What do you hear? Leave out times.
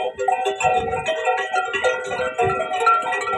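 Bells on the necks of a walking camel herd clanking and ringing continuously in an irregular jangle of many overlapping tones.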